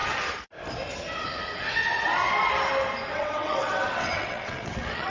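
Live court sound of an indoor basketball game: the ball bouncing on the hardwood, with players' voices and crowd murmur echoing in the hall. The sound cuts out completely for an instant about half a second in, then resumes.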